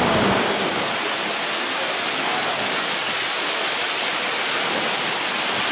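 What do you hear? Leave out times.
Heavy rain mixed with hail pouring onto a paved street and parked cars: a dense, steady hiss that keeps going throughout.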